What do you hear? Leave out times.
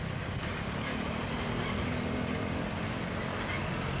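Diesel engines of loaded dump trucks (Hino and Mitsubishi Fuso) passing one after another, running under load amid road traffic noise.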